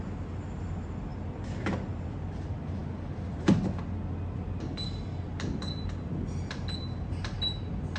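Ultrasonic aroma diffuser being set up: a knock as its cover is set onto the base, then about five short high beeps, roughly one a second, each with a button click, as it is switched on and its buttons are pressed.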